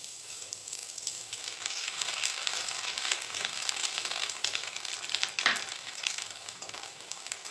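Beaten egg sizzling as it is poured into hot butter in a nonstick pan, filling the hollow of a bread slice. The sizzle grows louder about a second in, with one sharp click about two-thirds of the way through.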